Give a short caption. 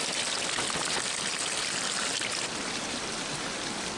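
Water running from a bamboo spout and splashing into a woven basket as food is rinsed under it by hand.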